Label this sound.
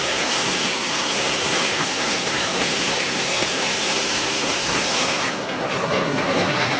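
tractor engine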